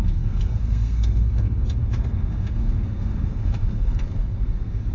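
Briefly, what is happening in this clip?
Steady low engine and road rumble inside the cabin of a moving 2002 Volvo V70.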